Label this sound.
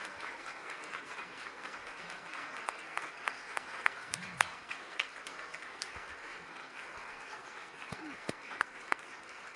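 applause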